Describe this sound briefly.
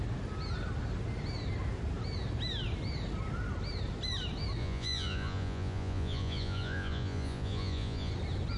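Juvenile shikra calling to its parents for food.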